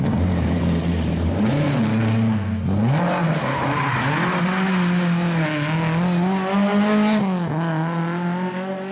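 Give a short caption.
Rally cars at full racing speed, one after another, engines revving hard with the pitch climbing and dropping back at each gear change as they approach and pass. Tyres squeal as a car takes a corner.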